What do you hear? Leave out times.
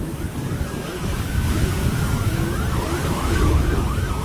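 Emergency vehicle sirens, several at once.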